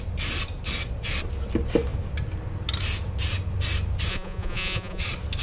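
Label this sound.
spray can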